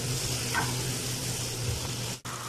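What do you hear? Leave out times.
Onion, tomato and spice masala sizzling and bubbling in oil in a frying pan as it is fried down.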